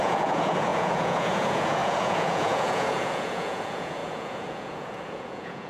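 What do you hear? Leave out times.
Container freight train passing close.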